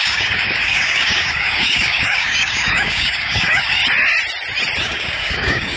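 A dense, continuous chorus of many seabirds calling over their colony, with wind buffeting the microphone. One louder call stands out about four seconds in.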